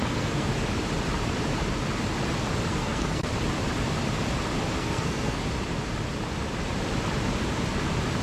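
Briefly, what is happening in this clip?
Small forest waterfall cascading over rocks into a pool.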